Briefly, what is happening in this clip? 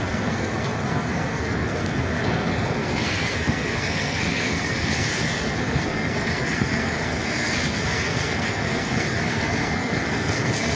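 Steady road and wind noise of a moving car, heard from inside the cabin: tyre rumble with a rushing hiss over it, with no clear change throughout.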